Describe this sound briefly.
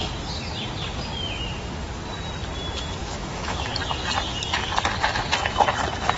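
Raccoon chewing crunchy food from a plastic tub: faint spells of quick, clicky crunching with quieter pauses between.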